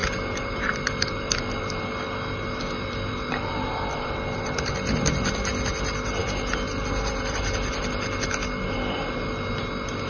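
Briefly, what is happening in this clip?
Garlic cloves rubbed across a flat stainless-steel hand grater.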